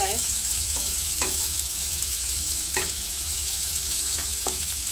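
Sliced onions sizzling steadily in hot oil in a non-stick kadai as a spatula stirs them, with a few light scrapes and knocks of the spatula against the pan.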